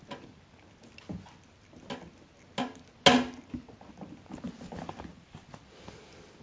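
A puppy scrabbling on a wooden plank floor while it chews at a bare toe: scattered light clicks and patters of its claws and paws. About three seconds in comes one short, louder pitched sound, with a weaker one just before it.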